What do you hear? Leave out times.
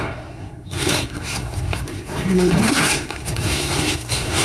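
Newspaper being handled, torn and crumpled: irregular rustles and rips.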